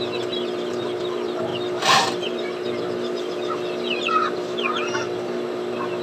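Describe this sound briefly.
Chickens clucking in short calls here and there, over a steady hum.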